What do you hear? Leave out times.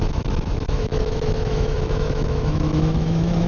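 Supercharged Yamaha YXZ1000R side-by-side's three-cylinder engine running hard under load on sand, heard from inside the cab.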